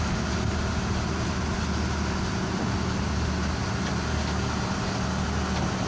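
Telescopic mobile crane's diesel engine running with a steady low hum while the crane is working a lifted pallet, over an even background hiss.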